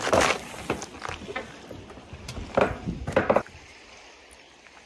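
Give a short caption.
Wind buffeting the microphone, with sharp handling knocks from the spinning rod and reel being worked in the hands.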